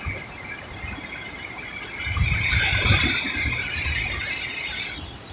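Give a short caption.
Small Atlantic waves breaking and washing up a sandy beach, with low rumbles as they crash.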